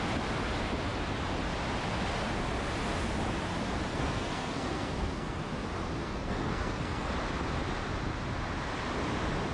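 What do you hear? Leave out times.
Storm surf churning and breaking against shore rocks, with strong wind buffeting the microphone in a steady, loud, low rumble.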